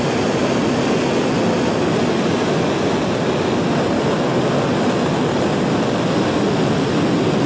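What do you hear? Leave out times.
7-tonne-class liquid-propellant rocket engine, the third-stage engine of the KSLV-II launcher, firing steadily on a test stand during a long-duration hot-fire test: a loud, dense, even rushing noise.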